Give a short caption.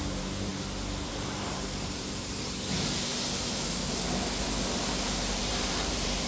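Self-service car wash pressure washer running: a steady hiss of water spraying over a low machine hum.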